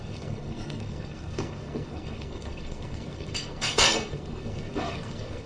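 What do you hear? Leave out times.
Metal spoon knocking and scraping against a metal kadai and a steel serving bowl, in scattered clinks.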